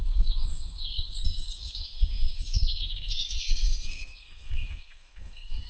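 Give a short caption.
Small birds chirping and trilling, many calls overlapping. Under them a low rumble comes and goes.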